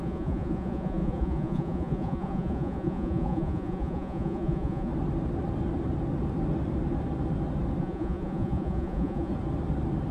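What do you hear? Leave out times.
Airliner cabin noise in cruise: a steady rush of engine and airflow noise, heaviest in the low end, with faint steady hums in it.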